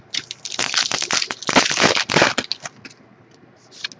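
Foil trading-card pack being torn open and crinkled in the hands: a dense burst of crackling from about half a second in until nearly three seconds.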